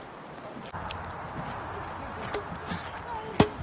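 Badminton racket striking a shuttlecock: one sharp pock about three and a half seconds in, with a couple of fainter taps before it, over quiet outdoor background.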